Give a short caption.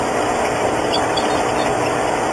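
A steady mechanical hum at a constant level.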